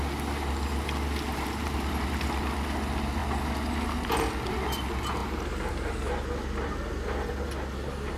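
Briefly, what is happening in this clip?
Shantui crawler bulldozers' diesel engines running steadily under load while pushing sand, a deep continuous rumble with occasional sharp metallic clanks from the tracks and blade.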